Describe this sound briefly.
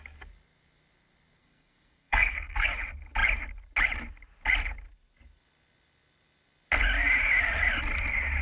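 Motor and gears of a radio-controlled truck whining, the pitch rising and falling with the throttle over a low rumble from the ground and wind.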